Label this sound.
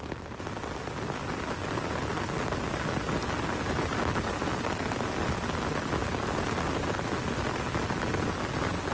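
rain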